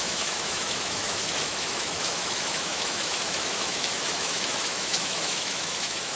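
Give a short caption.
Steady rain: an even hiss of rainfall with scattered drop ticks.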